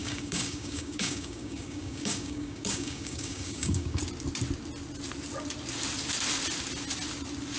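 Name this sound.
sapling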